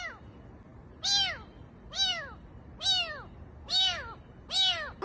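A small kitten meowing repeatedly, six high meows about a second apart, each rising and then falling in pitch.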